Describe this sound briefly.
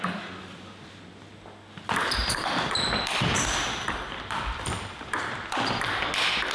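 Table tennis rally: the celluloid ball clicks sharply off rubber-faced paddles and bounces on the table. A few single knocks come first.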